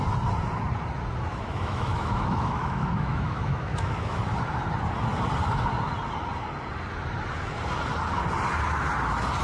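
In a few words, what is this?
jet aircraft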